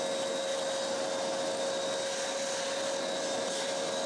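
Vacuum cleaner running steadily with a constant whine, its hose nozzle sucking dirt and debris out of a motorcycle's engine bay around the carburetor boots.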